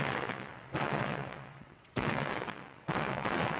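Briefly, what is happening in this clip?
Gunfire in a western shootout on an old film soundtrack.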